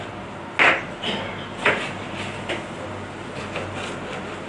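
Kitchen knife slicing a tomato on a cutting board: a few sharp knocks of the blade meeting the board, the first, about a second in, the loudest.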